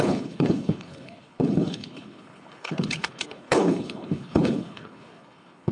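Rifle shots from F-Class target rifles on a firing line: about seven sharp reports spaced irregularly over six seconds, each trailing off in a fading tail.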